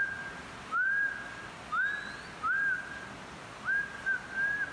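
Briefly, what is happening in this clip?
Oriental magpie-robin whistling.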